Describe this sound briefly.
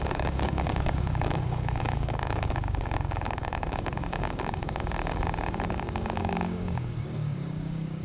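Honda Revo single-cylinder four-stroke motorcycle being ridden, its engine mixed with wind buffeting on the phone's microphone.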